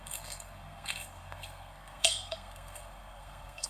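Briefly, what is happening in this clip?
A metal butter knife spreading jam on crisp toast: a handful of short scrapes and light clicks of the blade on the toast and the enamel plate.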